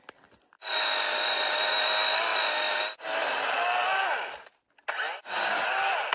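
DeWalt 20V cordless battery chainsaw running in three bursts with short pauses between trigger pulls, starting about a second in. Its motor whine sags in pitch and recovers as the chain bites into a log.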